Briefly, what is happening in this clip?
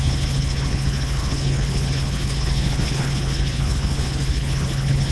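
Robinson R44 Raven II helicopter in steady cruise, heard from inside the cabin: its six-cylinder Lycoming piston engine and rotors make a constant low drone with a faint steady high tone over it.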